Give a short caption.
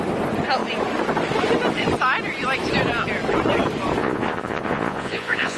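Wind buffeting the microphone, with women's voices and laughter mixed in.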